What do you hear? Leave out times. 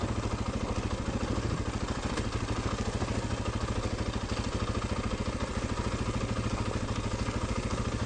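Off-road vehicle engine running steadily at low, light-load revs on a downhill trail.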